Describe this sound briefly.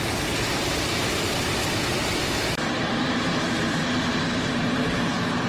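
Propeller engines of a DC-3-type twin-engine transport aircraft running loud and steady at high power through its takeoff and climb-out.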